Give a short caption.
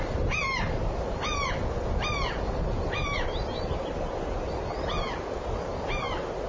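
Juvenile white-tailed eagle calling.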